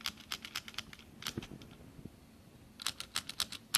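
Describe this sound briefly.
Cherry MX mechanical key switches clicking in quick runs of keystrokes as a 3D-printed thumb paddle and the nearby keys are pressed over and over.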